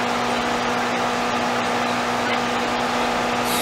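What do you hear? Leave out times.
Steady background hum and hiss with a constant low tone.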